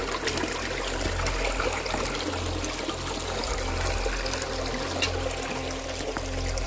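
Small stream of water trickling among rocks, a steady trickle, with one brief click about five seconds in.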